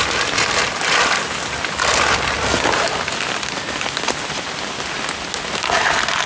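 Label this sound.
rain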